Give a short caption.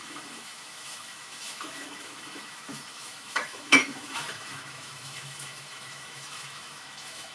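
Kitchen tap running steadily into the sink while dishes are washed by hand.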